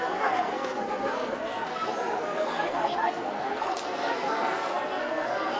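A crowd of spectators chattering, with many voices talking over one another steadily.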